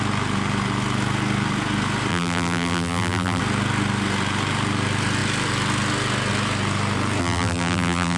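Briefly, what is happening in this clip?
Walk-behind push lawn mower's small gasoline engine running steadily while cutting grass, its pitch wavering slightly as the load changes.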